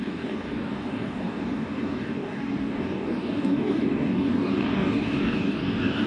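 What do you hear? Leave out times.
Boeing 747 jet engines running with a loud, steady roar.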